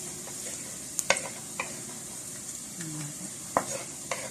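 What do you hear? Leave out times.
Chopped garlic sizzling in hot oil in a wok as a wooden spatula stirs it, with irregular sharp knocks and scrapes of the spatula against the pan.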